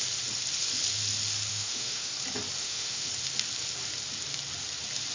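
Sliced onions frying in hot cooking oil in a non-stick frying pan, stirred with a spatula: a steady sizzling hiss with a few small pops.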